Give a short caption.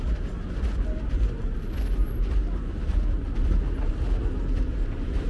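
City street ambience: a steady low rumble of car traffic, with faint voices of passers-by now and then.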